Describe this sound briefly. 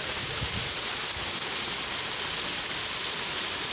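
Hail mixed with snow falling steadily, an even, dense hiss of pellets on the ground and surfaces.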